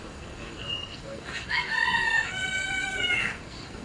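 A rooster crowing once: a single call of about two seconds, starting about one and a half seconds in, that steps down in pitch partway through.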